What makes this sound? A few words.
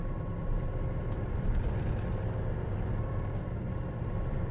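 bus engine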